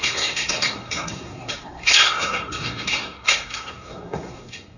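Irregular metallic clicks and clanks of hand tools against the steel main-bearing ladder and crankshaft of a bare 4.4 V8 diesel engine block. The loudest is a sharp clank about two seconds in that rings briefly.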